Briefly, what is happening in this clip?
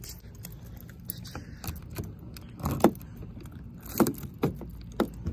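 Clicks and knocks of the truck's door handle and door as it is opened and the driver gets in, with keys jangling.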